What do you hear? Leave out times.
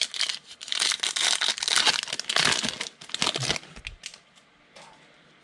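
A foil trading-card pack torn open and crinkled by hand.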